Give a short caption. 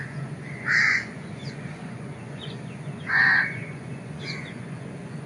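Crows cawing over and over, short separate calls at irregular gaps.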